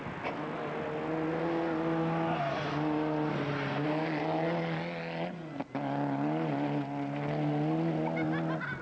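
Rally car engine held at high revs, a steady strained note with gravel and tyre noise, briefly cut about five and a half seconds in before picking up again.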